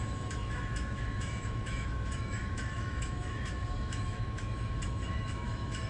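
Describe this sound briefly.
CSR SDA3 diesel-electric locomotive under way, heard from its cab: a steady low engine rumble with a steady high whine and frequent light clicks.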